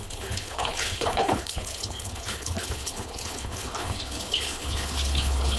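Desi ghee tadka sizzling and crackling in a small steel pan over a gas flame, with mustard seeds, cumin and red chilli frying in it.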